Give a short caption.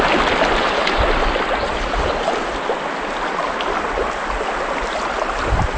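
Shallow mountain stream flowing over a cobble bed, a steady rushing and rippling of water.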